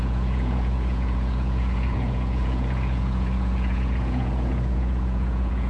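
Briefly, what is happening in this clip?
Boat engine running steadily at cruising speed, a constant low hum, with water rushing and splashing in the wake.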